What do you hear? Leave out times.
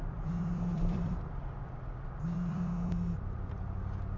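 Smartphone vibrating on a car seat for an incoming call.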